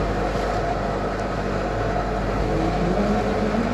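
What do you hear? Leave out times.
Steady hum of running commercial kitchen equipment.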